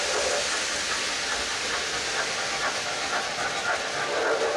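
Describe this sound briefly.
MTH O-gauge Santa Fe 2-10-4 Texas steam locomotive running with its freight train on tubular track, its Protosound 2.0 sound system giving off a steady steam hiss over the rolling of the cars.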